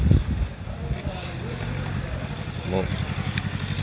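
A vehicle engine running steadily at low revs, a low rumble, with a low thump just after the start.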